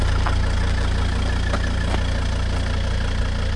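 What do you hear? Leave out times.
Volvo car engine running at low speed as the car manoeuvres.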